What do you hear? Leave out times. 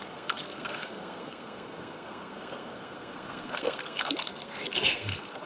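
Steady rush of a mountain creek flowing over rocks.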